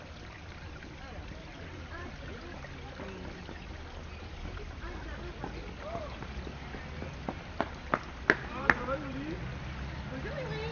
Dans le Jardin des plantes, rare chant de fauvette en septembre.